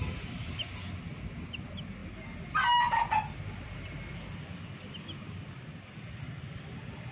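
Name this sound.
rooster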